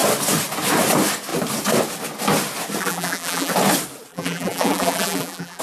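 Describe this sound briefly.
An English Springer Spaniel tearing and chewing apart a cardboard box, with irregular bursts of ripping and crunching cardboard.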